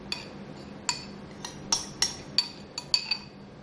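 Metal spoon clinking against bowls as paste is scraped out and stirred in: about eight sharp, irregular clinks, each with a short ring.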